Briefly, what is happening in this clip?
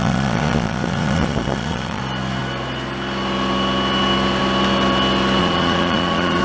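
1981 John Deere 1050 tractor's three-cylinder diesel engine running steadily under load while pulling moldboard plows through the soil.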